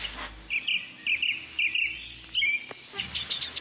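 A bird chirping: a quick run of short, high chirps, mostly in pairs, through the middle, then a few fainter ones near the end.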